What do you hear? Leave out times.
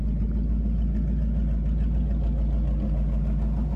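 Ford pickup's engine idling steadily on a newly fitted carburetor, which the owner says has cured its overly high idle.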